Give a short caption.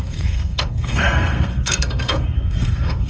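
Scattered light clicks and taps.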